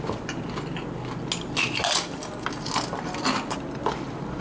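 Scattered small clicks and crackles of eating and handling snacks at a table, the loudest bunched a little before the middle.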